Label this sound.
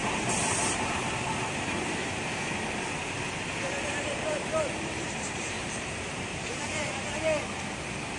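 bus engine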